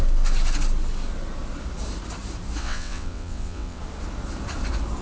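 Watercolour brush rubbing and dabbing wet paint onto watercolour paper: a faint soft brushing, loudest in the first second, then a few quieter strokes.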